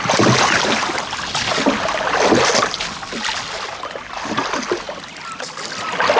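Wooden oar of a small canal boat being worked by a standing boatman: water swishing and splashing with each stroke, swelling about every two seconds, with light knocks from the oar.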